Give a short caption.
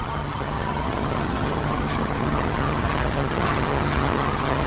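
Street traffic noise at a tram stop: trams and cars passing on a city street, a steady rumbling noise throughout.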